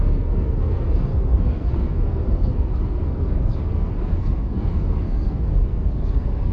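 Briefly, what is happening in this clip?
Steady wind rumble and road noise on a GoPro carried on a moving bicycle.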